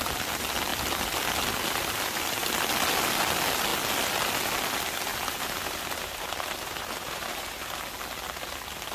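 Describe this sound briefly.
Heavy rain pouring onto paved streets, a steady even hiss with no let-up.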